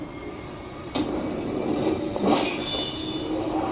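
Action film trailer soundtrack with no dialogue: a steady noisy rumble, a sudden hit about a second in, then louder noisy effects sound.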